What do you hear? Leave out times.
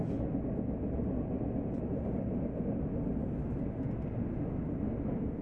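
Subway train running, heard from inside the car near the front cab: a steady rumble of wheels and motors.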